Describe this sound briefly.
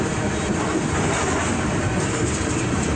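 Freight train of covered hopper cars rolling past at a grade crossing: a steady rumble of steel wheels on the rails.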